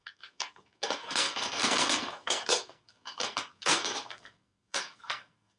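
Plastic Nerf blaster parts being handled: a quick run of sharp clicks, then longer clattering rattles and a few more clicks.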